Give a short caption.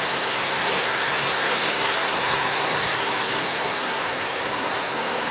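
Model trains, an Intercity 125 among them, running round the track loops.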